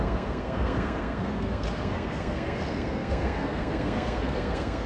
Areos, Athina, Greece - Hadrian's Library
Standing in one of the busiest locations of Hadrian's Library, during a rush hour.